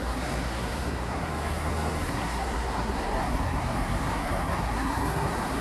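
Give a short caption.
Steady low rumble and hiss.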